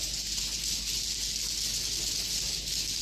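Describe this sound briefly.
A flock of edible-nest swiftlets chittering and clicking together inside a swiftlet house, a dense high-pitched twitter that holds steady, over a low hum.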